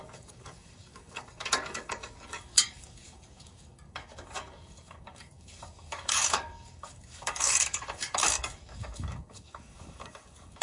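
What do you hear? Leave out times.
Scattered metallic clinks, clicks and knocks of a socket wrench and extension working the bolts of a small engine's sheet-metal muffler guard, with a few short ringing taps.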